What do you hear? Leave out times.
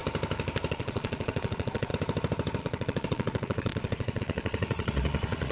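Small go-kart engine running as the kart is driven, holding a fairly steady note with only small changes in pitch.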